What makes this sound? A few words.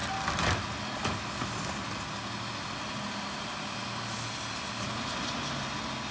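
garbage truck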